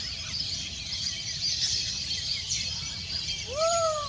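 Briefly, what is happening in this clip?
Outdoor birdsong: many small birds chirping continuously in a dense high chorus.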